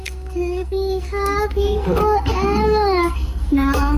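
A child singing softly in a high voice, holding long notes at much the same pitch in short phrases, with a few bending notes about halfway through.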